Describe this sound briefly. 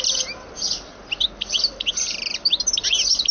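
European goldfinch singing: phrases of rapid twittering and trills, separated by short pauses.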